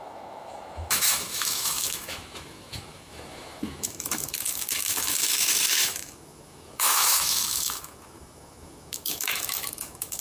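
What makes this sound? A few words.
gravel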